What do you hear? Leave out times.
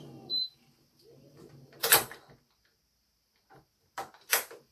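Badminton racket being strung on a stringing machine: sharp clicks and clacks of clamps and string.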